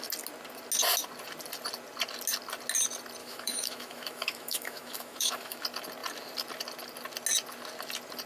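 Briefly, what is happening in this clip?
Metal spoon clinking and scraping against a ceramic plate during eating.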